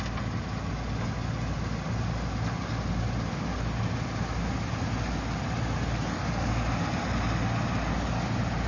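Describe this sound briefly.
Vishal 328 combine harvester running as it harvests, its engine and machinery a steady drone that grows gradually louder as it comes closer.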